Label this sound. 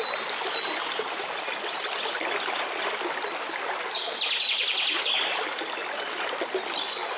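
bird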